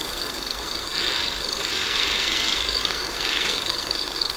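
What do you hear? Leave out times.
Crickets chirping steadily as a faint outdoor ambience, a fast even pulsing in a high pitch.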